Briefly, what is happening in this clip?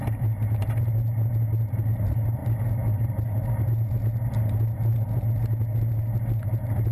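Steady, loud low rumble of a bicycle riding over wet pavement, picked up through a handlebar-mounted GoPro Hero 2 camera.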